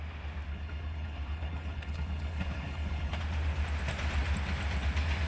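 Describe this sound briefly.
A GM-engined CFR Class 65 'Jimmy' diesel-electric locomotive approaches with a heavy diesel rumble that grows louder.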